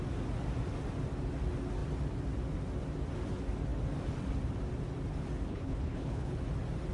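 Steady rush of wind and water from a moving motorboat, with a steady engine drone underneath.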